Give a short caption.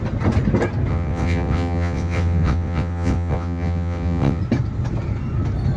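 Amusement-park toy train running along its track, heard from a riding carriage: a steady low rumble with frequent irregular clicks and clanks from the wheels and carriages.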